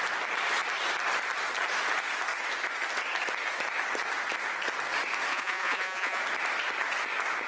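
Audience applauding: a steady stream of many overlapping handclaps.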